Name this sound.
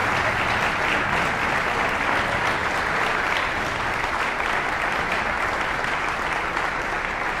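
audience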